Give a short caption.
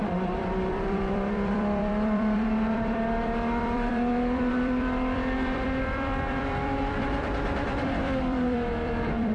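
Racing engine running hard.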